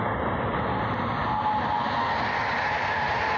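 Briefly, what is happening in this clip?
Two coupled ICE 3 high-speed trainsets passing at speed.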